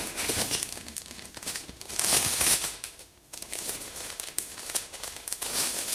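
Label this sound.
plastic bag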